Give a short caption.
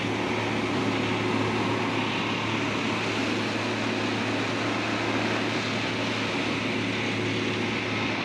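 Diesel engine of a railway track tamping machine running steadily and loudly.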